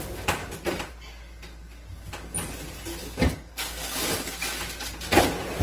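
A kitchen freezer being opened and frozen packages moved about: scattered knocks and clatter, with the loudest thump near the end.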